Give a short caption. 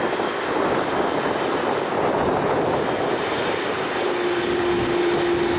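Airbus A330-300's General Electric CF6 turbofans idling as the airliner taxis past, a steady engine whine.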